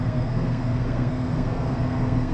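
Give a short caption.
Panoramic passenger elevator running, a steady low mechanical hum.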